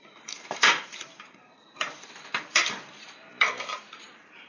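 Kitchen knife cutting carrots into strips on a cutting board: a few sharp knocks of the blade against the board, the two loudest about a second and two and a half seconds in.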